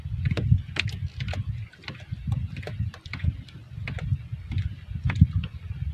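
Low, uneven rumble of wind and sea water against a small outrigger fishing boat. Scattered light clicks and taps come as a multi-hook handline is hauled in by hand over the gunwale.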